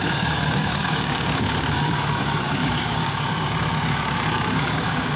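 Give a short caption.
Ford 7740 tractor's diesel engine running under load as it pulls a three-disc plough through hard, dry soil, its pitch rising and falling a little.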